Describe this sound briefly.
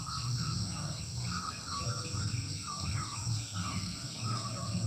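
Crickets and other insects chirring: a steady high drone with fast, evenly repeated chirps, and short calls coming again and again. A low rumble runs underneath.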